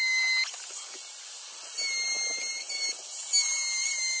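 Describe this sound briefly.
High-speed power carving tool whining at a steady high pitch, cutting out and starting up again several times.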